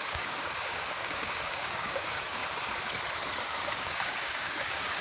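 Creek water running in a steady rush, the stream high after heavy rain.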